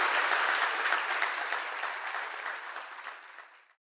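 Audience applauding, a dense patter of many hands that fades away over a couple of seconds and cuts off abruptly about three and a half seconds in.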